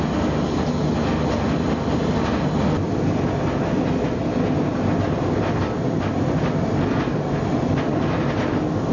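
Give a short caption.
WEIMA FineCut 2500 industrial shredder with a 250 kW drive running under load, grinding mixed construction and commercial waste: a dense, steady mechanical rumble with many small knocks.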